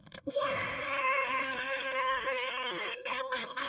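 A man yelling a long drawn-out "Moi!" held on one high pitch for about three and a half seconds, sinking slightly and fading at the end, with a few short clicks under it near the end.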